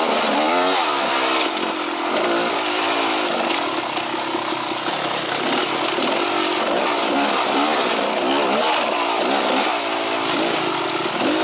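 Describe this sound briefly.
Beta X-Trainer two-stroke dirt bike engine, revving up and falling back over and over as the bike is ridden along a trail.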